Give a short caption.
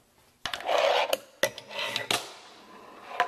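Fingerboard wheels rolling on a hard tabletop in short rasping runs, broken by a dozen or so sharp clacks as the little board snaps and lands.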